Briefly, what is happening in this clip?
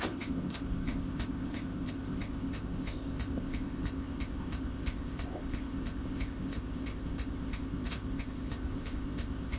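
Cab of a Siemens Combino tram: steady low rumble and hum.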